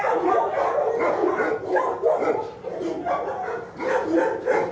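Shelter kennel dogs barking and yipping, about three barks a second with hardly a pause.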